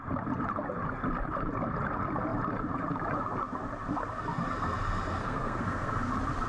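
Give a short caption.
Underwater ambience picked up by a diver's camera: a steady rushing, gurgling noise from scuba exhaust bubbles and the water around the housing.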